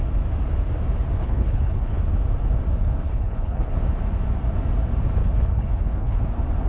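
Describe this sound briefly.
Electric motor of a 3000-watt DIY e-bike whining under power.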